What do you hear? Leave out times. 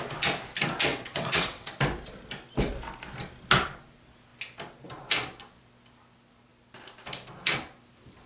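Irregular metallic clicks and clacks of a single-stage reloading press being worked by hand to seat and crimp bullets in .223 Remington cases: brass set into the shell holder and the press ram cycled.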